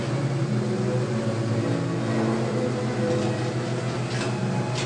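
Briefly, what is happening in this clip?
Steady hum of running projection-booth equipment, with a few sharp clicks and knocks as 35mm film reels are handled at the rewind bench.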